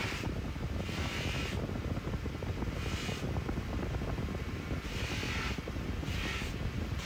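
Bench buffing machine's motor and spindle running with a steady rumble, with six short hisses, a second or two apart, as a stainless steel padlock body is pressed against the spinning buffing wheel to polish it.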